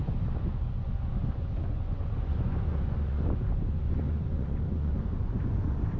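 Wind buffeting the microphone of a camera on a moving car, over a steady low rumble of the car driving on wet pavement.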